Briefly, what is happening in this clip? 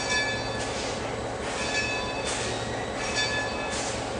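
Baldwin Locomotive Works No. 26 steam locomotive working slowly.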